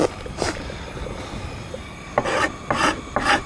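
A carrot being grated on the coarse side of a metal box grater: rasping strokes, about four a second, starting about two and a half seconds in. Two short scrapes come before them, about half a second and half a second in.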